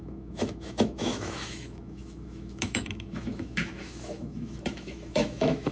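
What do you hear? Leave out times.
A kitchen knife cutting eggplant on a plastic cutting board.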